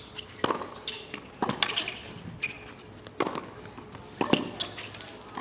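Tennis rally on a hard court: racket strikes and ball bounces, sharp pops about once a second, beginning with a serve.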